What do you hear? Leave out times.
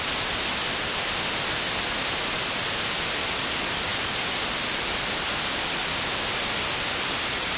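Loud, steady static hiss with no change, harshest in the high treble.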